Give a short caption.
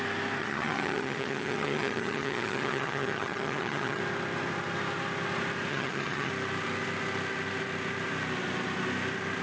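Hovercraft engine and fan running steadily as the craft travels over grass: a loud, even drone with a strong humming tone that dips slightly in pitch now and then.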